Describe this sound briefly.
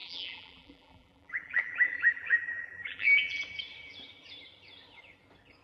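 Birdsong: a string of varied phrases of quick repeated chirps and short trills, one after another with brief pauses between them.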